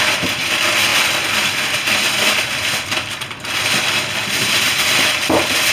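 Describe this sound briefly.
Aluminium foil crinkling and rustling continuously as it is wrapped and pressed around a lamb shoulder, with a few sharper crackles.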